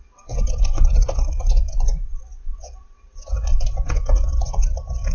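Typing on a computer keyboard: two quick runs of keystrokes with a short pause between them, as a line of code is typed out.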